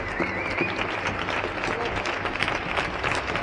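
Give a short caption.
Audience applauding: many hands clapping densely, with a few scattered calls from the crowd.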